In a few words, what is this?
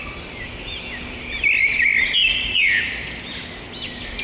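bird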